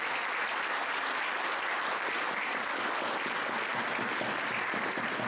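Audience applauding: dense, steady clapping from many hands, beginning to die away right at the end.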